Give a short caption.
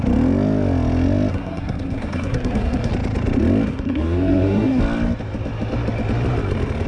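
Husqvarna TX 300 two-stroke dirt bike engine revving up and dropping back over and over under load on a steep, rutted trail.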